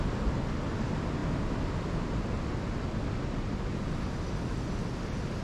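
Steady rushing of fast-flowing river water, a constant even noise with a heavy low rumble.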